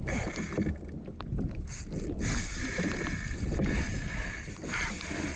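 Water splashing and knocking against a fishing kayak's hull, an uneven jumble of small splashes and knocks.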